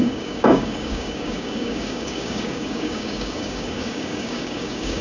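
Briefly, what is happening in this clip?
Floured chicken pieces frying in hot sunflower oil in a pan, a steady soft sizzle.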